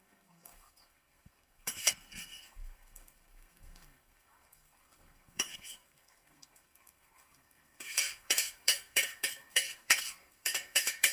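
Metal spoon clinking against a metal bowl: a few clinks about one and a half and five and a half seconds in, then a quick run of clinks, about four a second, over the last four seconds.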